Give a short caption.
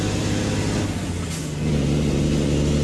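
Mack truck's diesel engine running steadily.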